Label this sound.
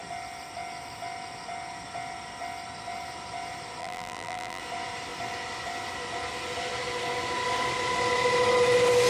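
freight train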